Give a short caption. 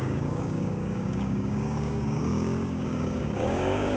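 Can-Am ATV engine under throttle on a dirt trail, its revs climbing and falling as it accelerates.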